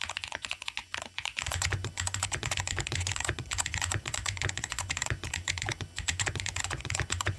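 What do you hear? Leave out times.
Fast, continuous typing on KBDCraft Adam mechanical keyboards with XDA keycaps and Gateron tactile switches. It starts on Gateron Quinn switches.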